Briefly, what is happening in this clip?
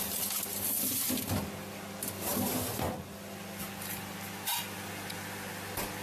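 Microwave oven humming steadily throughout. Over it, a foil-wrapped chocolate bar rustles and a plastic freezer drawer is slid and pushed shut.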